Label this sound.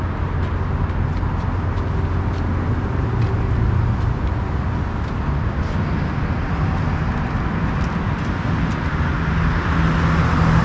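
traffic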